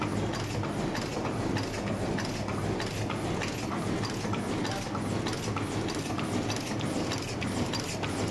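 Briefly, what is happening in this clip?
High-speed paper cup making machine running.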